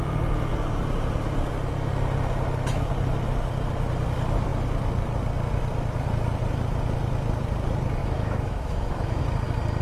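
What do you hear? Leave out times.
Motorcycle engine running steadily while riding along a road, a continuous low drone with road noise over it.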